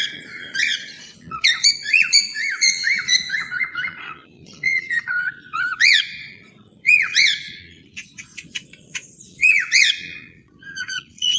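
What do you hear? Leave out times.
Cockatiels calling: a busy string of short chirps and whistles, several of them rising in pitch.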